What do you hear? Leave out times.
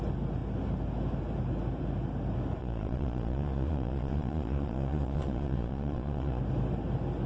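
Steady drone inside a truck cab cruising on a wet highway: the truck's engine hum under a constant hiss of tyres and road noise.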